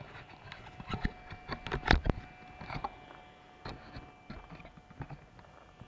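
BRS-116 wood-burning camp stove with its electric blower fan: a faint steady fan whine under irregular sharp crackles and crunches, the loudest about two seconds in.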